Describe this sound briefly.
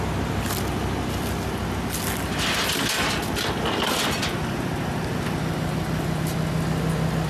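Diesel engine idling steadily, with a few sharp metal clanks and rattles.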